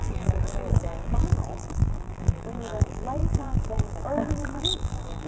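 Indistinct chatter of spectators and players at an outdoor soccer field, with irregular short low thumps scattered through it.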